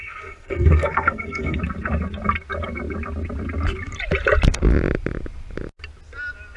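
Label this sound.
bottle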